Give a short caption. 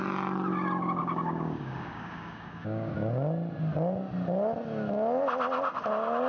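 Back-to-back burnouts: engines held at high revs while the rear tyres spin and squeal. First a car.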